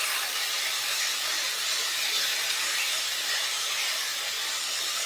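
Spice masala with ginger-garlic paste and a splash of water sizzling steadily in hot oil as it fries in a pan.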